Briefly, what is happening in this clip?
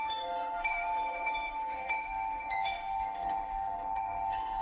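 Soothing background track of ringing, tinkling chimes over a steady sustained tone.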